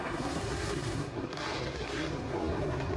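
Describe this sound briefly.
Motorcycle engine running steadily while riding along, its pitch wavering only slightly, with wind rushing over the microphone.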